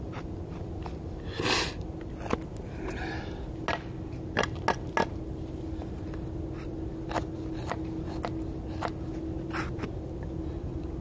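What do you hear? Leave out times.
A man coughing a dry, tickly irritation cough: a short cough early on.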